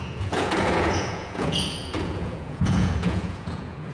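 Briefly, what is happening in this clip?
Squash rally.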